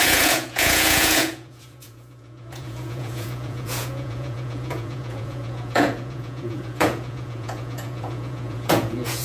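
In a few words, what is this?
impact driver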